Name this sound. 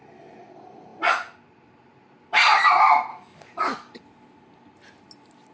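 dog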